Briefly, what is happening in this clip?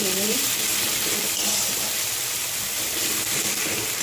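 Chopped onions, garlic and ginger sizzling in hot oil in a metal kadai, stirred with a metal spatula that scrapes and knocks against the pan.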